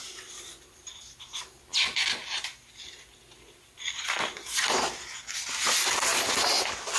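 Pages of a hardcover picture book being turned and handled: a brief paper rustle about two seconds in, then more soft rustling and shuffling from about four seconds until just before the end.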